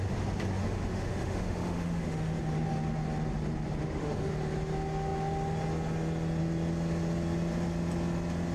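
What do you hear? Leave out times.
MG Midget race car's four-cylinder engine, heard from inside the cockpit, pulling hard through the gears.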